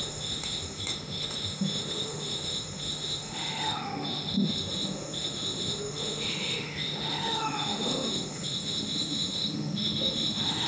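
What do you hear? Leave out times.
Crickets chirping in a steady, fast pulsing trill, with a couple of soft knocks.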